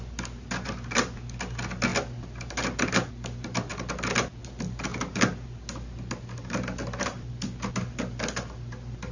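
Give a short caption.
Small neodymium magnetic balls clicking as they snap onto a model built from them: irregular, sharp clicks and clacks.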